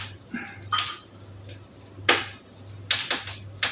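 Light, irregular clicks and taps of hands crumbing a fish fillet on a ceramic plate, pressing a breadcrumb coating onto the cod from a bowl.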